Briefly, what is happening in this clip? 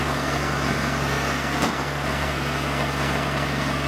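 John Deere 1110D forwarder's diesel engine running steadily as its crane handles logs, with a thin high whine that comes and goes.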